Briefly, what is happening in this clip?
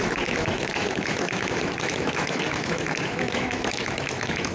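A small audience applauding, with many separate hand claps.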